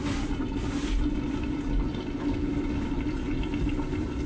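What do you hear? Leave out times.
Fish soup bubbling in an electric wok, stirred with a ladle.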